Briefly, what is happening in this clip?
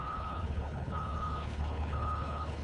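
CAT 966M wheel loader's diesel engine running under load.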